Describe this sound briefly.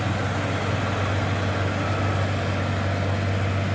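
Caterpillar motor grader's diesel engine running steadily as the machine pushes gravel with its blade.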